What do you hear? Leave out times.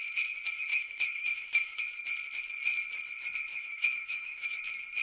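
Sleigh bells jingling quietly in a quick, even shake, a bright high ringing with nothing low beneath it.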